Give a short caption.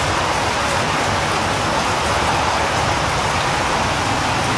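Steady rain falling on concrete paving: a dense, even hiss of drops with a few sharper individual drop ticks.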